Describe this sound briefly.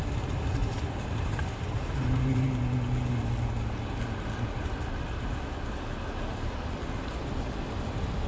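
Xootr kick scooter's small wheels rolling over city asphalt: a steady low rumble, with wind on the microphone.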